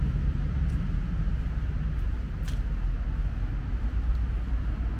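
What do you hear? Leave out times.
Steady low rumble of city road traffic, a continuous urban background with no single vehicle standing out.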